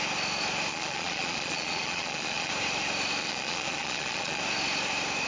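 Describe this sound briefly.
Chicken wings sizzling on a grill grate over an open wood fire, a steady hiss with a couple of sharp clicks.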